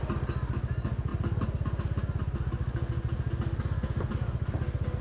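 Bajaj Dominar 400's single-cylinder engine running at low revs, a steady, rapid, even thump.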